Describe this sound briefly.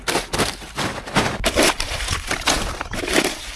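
Cut twigs and brush crackling and rustling as a long-handled grabber scoops them up and drops them into a woven builder's bag. The sound is irregular, made of many short sharp crackles and scrapes.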